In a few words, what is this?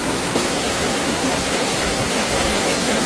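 waterfall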